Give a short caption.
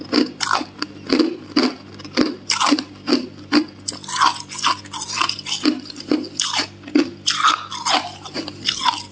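A person biting and chewing hard clear ice.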